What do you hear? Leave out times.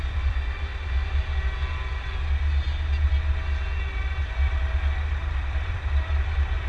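Scania truck driving at speed, heard from a camera on its bonnet: a steady low rumble of engine and wind.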